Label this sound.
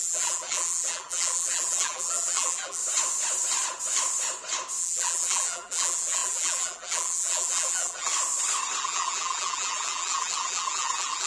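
spray gun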